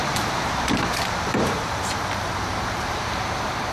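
Honda S2000 car door being opened: a quick cluster of clicks from the handle and latch about a second in, then one sharp latch clack just after.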